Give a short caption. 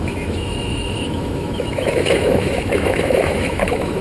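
Water lapping and splashing around a small boat.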